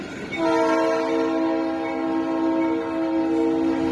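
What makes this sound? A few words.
train horn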